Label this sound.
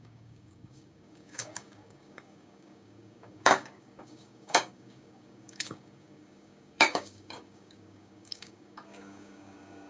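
dishes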